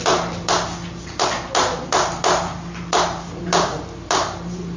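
Chalk writing on a blackboard: about a dozen short, sharp taps and scrapes of the chalk, roughly two a second.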